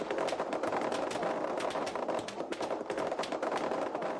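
Crowd applauding at the end of a game: many hands clapping in a dense, steady patter.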